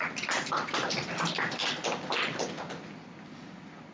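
A quick run of irregular taps and knocks, about a dozen in under three seconds, that fades off before the end.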